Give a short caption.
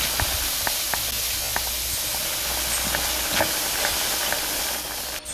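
Steady hiss of a high-power gas wok burner, with a metal utensil scraping and knocking inside a carbon-steel wok as it is rinsed with water over the flame. The hot wok sizzles and steams.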